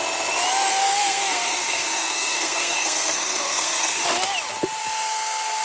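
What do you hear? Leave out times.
Worx WG385E Nitro 40-volt battery chainsaw's electric motor whining as the chain cuts through a log. The whine sags and wavers under load and rises when the chain runs freer. The saw starts and stops several times: a short burst, one long cut, and two shorter runs.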